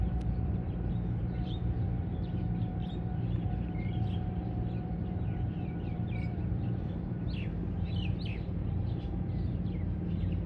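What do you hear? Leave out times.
Birds chirping in short, scattered calls over a steady low hum.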